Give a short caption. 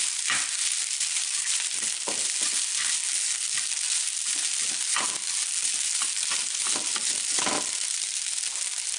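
Garlic fried rice sizzling in oil in a nonstick frying pan, with the spatula scraping and tapping against the pan at irregular moments as the rice is stirred and turned.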